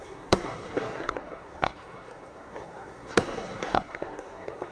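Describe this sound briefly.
Aerial fireworks shells firing and bursting one after another.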